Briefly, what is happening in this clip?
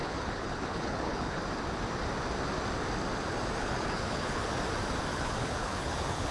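Wind rushing over the onboard camera of a Phantom FX61 flying wing in flight.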